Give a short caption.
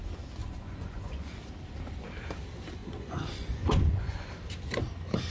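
Pickup truck door handled as someone climbs into the cab.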